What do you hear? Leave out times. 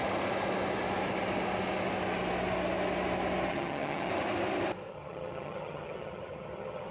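JCB backhoe loader's diesel engine running while the backhoe arm digs, its pitch shifting as the load changes.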